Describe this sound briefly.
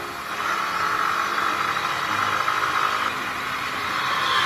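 Yamaha motorcycle engine running steadily at cruising speed, with road and wind noise.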